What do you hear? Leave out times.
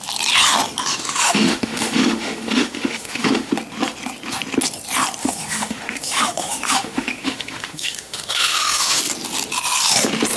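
A large meringue cookie bitten and chewed close to the microphone.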